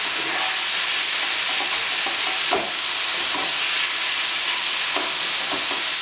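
Chicken strips sizzling steadily in a frying pan, stirred and turned with a spatula, with a couple of light knocks of the spatula against the pan.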